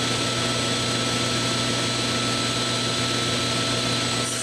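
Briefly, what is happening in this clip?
General 350 cabinet table saw running steadily at full speed, ripping a thick wooden mallet blank.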